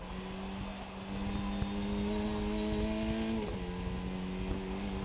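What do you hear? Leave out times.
VW Fun Cup race car's engine under load, heard onboard.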